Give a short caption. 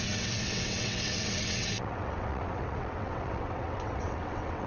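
Electrostatic powder coating gun spraying.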